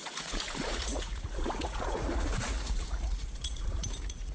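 Stream water sloshing and gurgling right at the microphone, with scattered knocks of handling and a low rumble that sets in about half a second in.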